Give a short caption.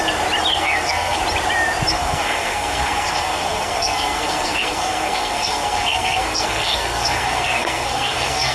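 Small birds chirping and calling in the background, many short high notes scattered throughout, over a steady low hum.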